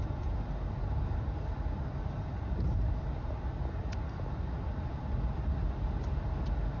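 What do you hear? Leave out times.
Steady low rumble of a car on the move, engine and road noise.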